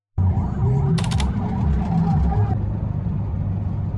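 Car and traffic noise heard from inside a car: a steady low rumble, with a quick run of clicks about a second in.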